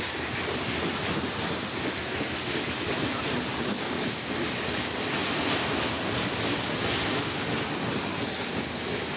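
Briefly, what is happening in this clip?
Freight train of covered hopper cars rolling past: a steady rumble of steel wheels on the rails with a continuous clickety-clack from the trucks.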